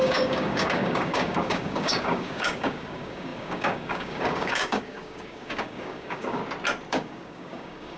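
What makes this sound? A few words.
tram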